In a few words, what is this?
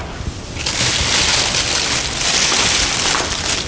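gift wrap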